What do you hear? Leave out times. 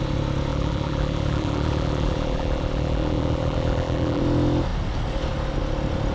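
Keeway K-Light 125 motorcycle engine running under way as the bike accelerates, with steady wind rush over the microphone.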